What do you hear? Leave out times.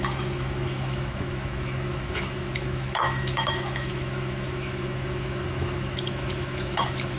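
Metal spoon clinking against a ceramic bowl in short, irregular clinks while scooping up the last of the noodle broth.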